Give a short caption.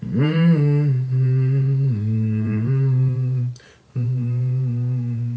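A man humming a wordless tune to himself in a low voice, holding notes in short phrases that step up and down in pitch with brief pauses between them.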